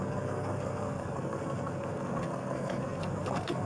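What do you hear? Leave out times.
2003 Ford 6.0 PowerStroke V8 turbo-diesel running at cold high idle, first muffled inside the cab with a few clicks.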